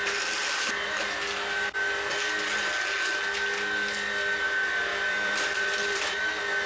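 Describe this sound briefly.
Shark Stratos cordless stick vacuum running steadily with a high motor whine as it sucks up small Lego bricks, the pieces rattling and clicking through the floor head at times.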